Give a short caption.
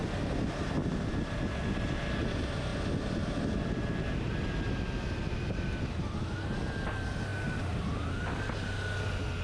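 Motorcycle riding on a wet road, heard from a camera on the bike: steady wind and tyre rush with the engine's whine slowly falling as the bike slows.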